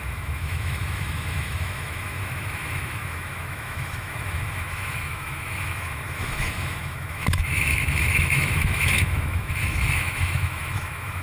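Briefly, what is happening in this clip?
Airflow buffeting the microphone of a camera on a paraglider pilot in flight, a steady low rumbling wind noise. A few sharp knocks cut through it.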